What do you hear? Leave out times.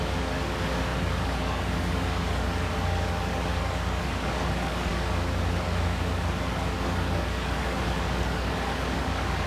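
High-reach demolition excavator running steadily, its diesel engine and hydraulics giving a low, even drone, with a few short knocks from the attachment working the building's frame.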